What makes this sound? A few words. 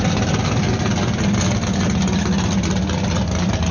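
car engine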